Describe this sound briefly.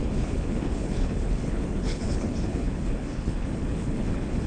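Wind rushing over the camera microphone during a paraglider flight, a steady low rumble.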